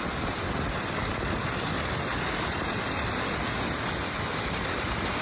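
Kubota M6040SU tractor's four-cylinder diesel engine running under load as it drives through deep paddy mud dragging a disc plough. A few faint knocks come near the start, and a steady high hiss sits over the engine.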